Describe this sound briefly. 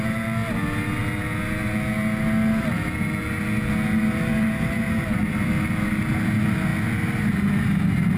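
Triumph Daytona 675R's three-cylinder engine at race pace.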